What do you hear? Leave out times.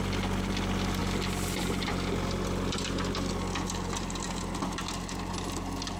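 A compact tractor's diesel engine runs steadily while pulling a PTO-driven rotary tiller (rotavator) through dry soil, with scattered sharp clicks and knocks. The sound gradually fades as the tractor moves away.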